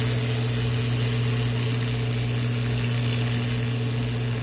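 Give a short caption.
High-voltage Lichtenberg wood-burning rig powered on with a click: the transformer hums steadily while the current arcs across the wet wood with a bright hiss and crackle, burning branching figures into the board.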